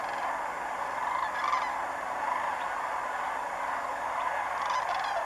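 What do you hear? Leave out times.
A large flock of sandhill cranes calling in flight: a dense, continuous chorus of many overlapping calls, with single louder calls standing out now and then.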